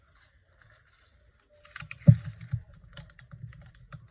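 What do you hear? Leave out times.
Fingers rubbing a glued paper circle down onto a sketchbook page.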